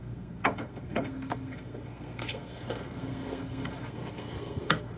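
Sparse clicks and light knocks from the opened Epson L1800 printer's mechanism being handled, over a faint steady low hum; the sharpest click comes about four and a half seconds in.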